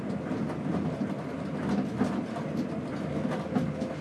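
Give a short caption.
Tokyo Monorail train running, heard inside the passenger car: a steady rumble from its rubber tyres on the concrete guideway beam, with a faint steady whine and a few light clicks.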